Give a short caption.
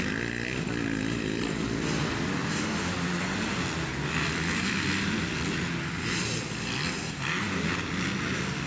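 Several motocross bikes' engines running at once on the track, overlapping and revving up and down as the riders accelerate and back off over the bumps.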